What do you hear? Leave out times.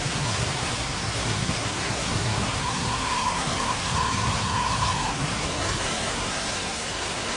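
Steady rushing roar of the tall Curug Semawur waterfall.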